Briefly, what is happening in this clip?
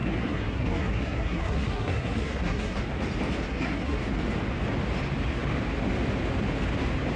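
Metro-North M8 electric multiple-unit train pulling into the station, running loud and steady alongside the platform.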